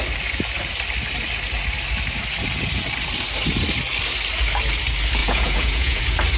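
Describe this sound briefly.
Steady rush of running water, with a few light clicks and knocks.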